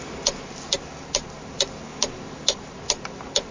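A steady run of sharp, evenly spaced ticks, a little over two a second.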